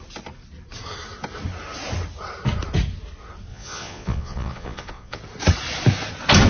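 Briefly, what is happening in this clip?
Scattered knocks and thumps from a person moving about in the rear seat of a pickup truck's cab, with phone handling noise.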